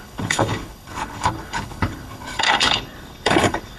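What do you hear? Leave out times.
Loose wooden strips being handled and set down on a workbench.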